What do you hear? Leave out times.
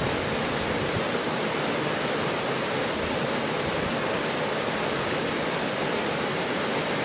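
Nunobiki Falls: the steady, unbroken rush of falling water, an even hiss with no change in loudness.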